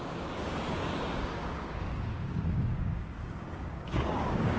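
Wind buffeting the microphone over the wash of surf breaking on a beach, getting louder about four seconds in.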